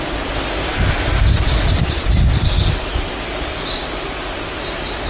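Small birds chirping in quick runs of repeated high notes, twice, over a steady background hiss. A low rumble swells and fades between about one and two and a half seconds in.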